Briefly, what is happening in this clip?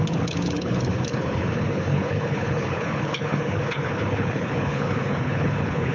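Electric cotton candy machine spinning, a steady motor hum over road traffic noise.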